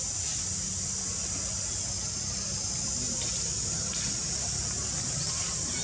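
Steady tropical-forest ambience: a continuous high-pitched insect drone over a low rumble, with a few faint clicks in the second half.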